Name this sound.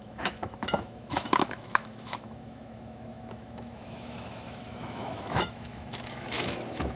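rummaging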